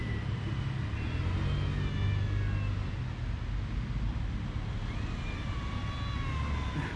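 Steady low rumble of city traffic, with faint thin high whining tones that drift slowly down in pitch, twice.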